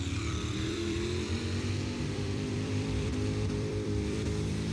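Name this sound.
truck engine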